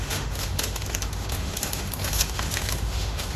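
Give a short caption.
Plastic packaging bags crinkling and rustling in irregular bursts as garments are handled and packed.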